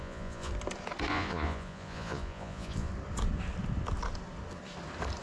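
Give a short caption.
Hands handling an FPV drone and its radio controller close to the camera microphone: scattered small clicks.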